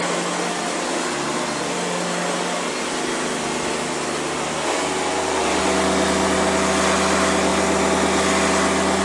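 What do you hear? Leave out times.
Hoover Convertible upright vacuum cleaner running over carpet, its motor and beater bar making a steady drone.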